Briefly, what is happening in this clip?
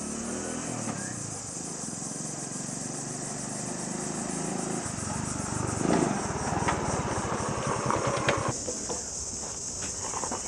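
Steady high-pitched drone of cicadas or crickets over the low running of a motorcycle engine as it rides up close.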